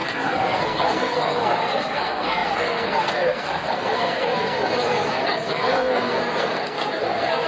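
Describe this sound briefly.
Crowd of spectators talking over one another: a steady, dense babble of many voices.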